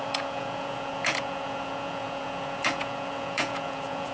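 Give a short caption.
Front-panel keys of a bench signal generator being pressed one at a time, a dozen or so sharp clicks at irregular intervals, over a steady electrical hum from the bench equipment.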